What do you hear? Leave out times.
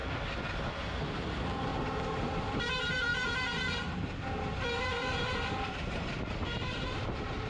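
Passenger train running, heard from inside a general-class coach with the window open: steady running noise.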